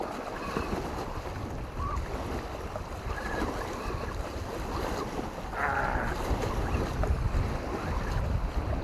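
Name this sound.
wind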